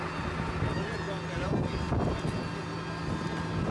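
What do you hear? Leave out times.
Steady flight-deck machinery noise: a constant whine over a low rumble.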